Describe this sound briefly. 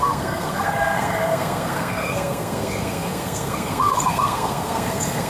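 Spotted doves cooing.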